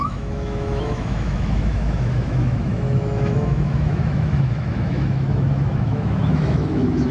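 Highway traffic noise from a loaded car-carrier semi-truck driving past: a steady engine drone under tyre and road noise.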